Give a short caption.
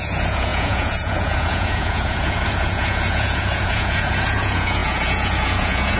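Diesel engine of a well-drilling rig truck running steadily.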